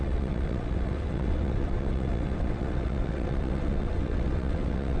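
Steady, deep rushing noise on a Boeing 747 flight deck on final approach, made up of airflow and engine noise with the landing gear down.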